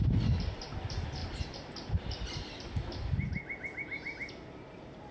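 Wild birds chirping: a run of short high chirps, about three or four a second, with a quick series of about eight lower notes about three seconds in. A few low thuds sound under them, the loudest near the start.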